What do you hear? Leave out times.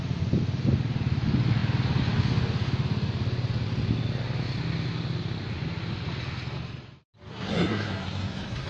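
Road traffic, cars and motorcycles, passing with a steady engine rush.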